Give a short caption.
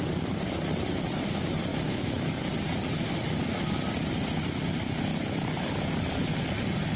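Four Wright R-1820 Cyclone nine-cylinder radial engines of a Boeing B-17G Flying Fortress running steadily, propellers turning, as the bomber taxis.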